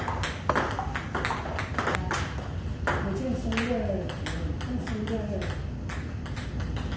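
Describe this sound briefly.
Table tennis ball clicking quickly and repeatedly off the paddles and the table in serves and rallies.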